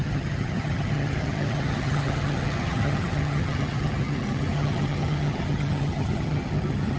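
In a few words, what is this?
engine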